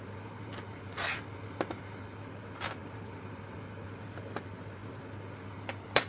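About six small, separate clicks and taps of plastic miniature pieces being handled and set down, the loudest near the end, over a steady low hum.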